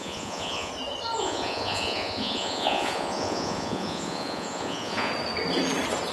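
Birds singing, a dense run of short high chirps and whistles.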